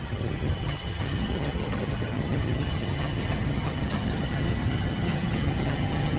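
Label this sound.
train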